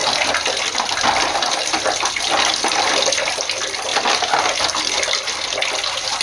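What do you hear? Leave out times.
Water running and splashing steadily as the plastic parts of a table fan are rinsed and washed by hand.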